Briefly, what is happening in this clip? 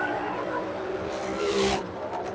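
Motorcycle engine running hard as it circles the wooden wall of a well-of-death drum.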